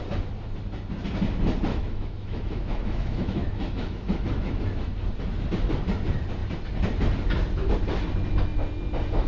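Interior of a JR 201-series electric train standing at a platform: the steady low hum of the car's onboard equipment, with irregular knocks and clatter. A steady higher tone comes in about three-quarters of the way through.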